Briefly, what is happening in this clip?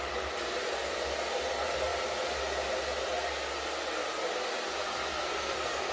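Handheld hair dryer blowing steadily, used to push wet acrylic paint across a canvas in a Dutch pour.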